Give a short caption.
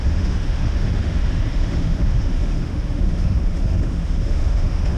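Wind rumbling on a GoPro microphone on a moving cargo bike, with the hiss of its tyres on wet, slushy pavement.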